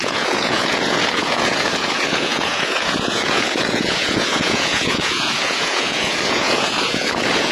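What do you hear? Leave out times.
Steady rain falling, a dense patter of drops with many small crackling ticks.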